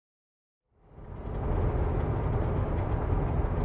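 Steady low rumble of a vehicle driving, engine and road noise heard from inside the cab, fading in about a second in.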